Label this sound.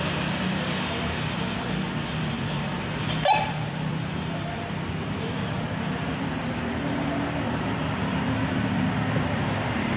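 vehicle engine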